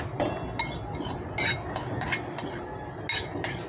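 A ceramic bowl and a spoon clinking against each other and the rim of a stainless steel cooking pot while pre-cooked bamboo shoot strips are scraped out of the bowl into the pot: about ten irregular, short, ringing clinks, the loudest near the end.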